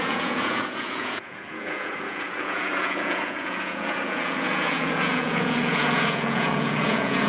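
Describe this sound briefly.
Jet noise from a Boeing F/A-18 Hornet's twin turbofans passing low.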